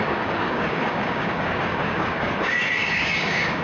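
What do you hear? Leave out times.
Long freight train of mixed cars rolling past: a steady rumble and clatter of wheels on rail. Brief high-pitched wheel squeals sound several times.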